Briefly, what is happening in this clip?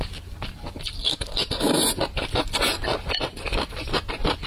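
A person eating noodles in dark sauce: loud wet slurps of noodles several times, with steady chewing and mouth clicks in between.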